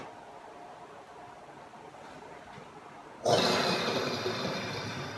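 A man blowing a long, forceful breath out through pursed lips. It starts suddenly about three and a half seconds in and slowly fades, after a stretch of quiet room tone.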